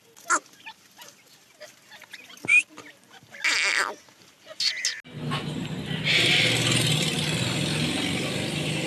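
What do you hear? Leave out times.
Grey francolin adults and chicks giving soft peeps and short, sharp clucking calls, scattered and irregular.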